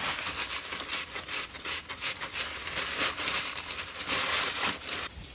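Bicycle freehub pawls ratcheting dry, with no grease, as the freehub is turned: a fast, dense clicking that stops abruptly near the end.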